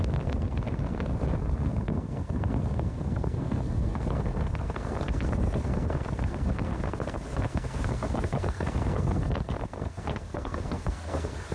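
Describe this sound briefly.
Heavy wind buffeting the microphone aboard a Boston Whaler Montauk 19 centre-console boat under way, a loud low rumble broken by many short, irregular knocks.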